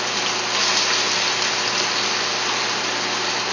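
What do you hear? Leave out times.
Chopped red onions sizzling steadily in about a cup of hot oil in a stainless steel sauté pan.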